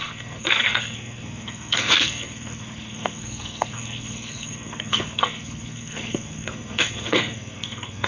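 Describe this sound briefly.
Long-pole harvesting sickle hacking and pulling at oil palm fronds and fruit-bunch stalks: irregular sharp cuts and scrapes with rustling swishes of the fronds, over a steady high-pitched drone.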